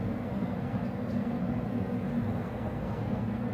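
Steady low rumble with a constant hum, the running noise of a commercial kitchen's ventilation and equipment.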